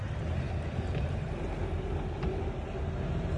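Abra boat's motor running steadily while the boat is underway, a low rumble with a faint steady hum.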